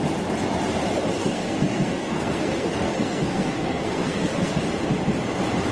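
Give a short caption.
Empty freight flat wagons rolling steadily past, with a dense rumble and repeated wheel beats over the rail joints.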